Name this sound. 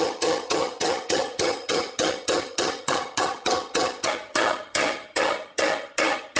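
hammer on anvil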